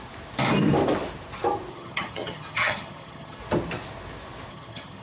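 Piano keys on a grand-piano keyframe, out of the piano, pressed down and released by hand to check the black keys' depth: soft wooden knocks and clicks with no note sounding. A longer knock comes just after the start, then a scatter of small taps.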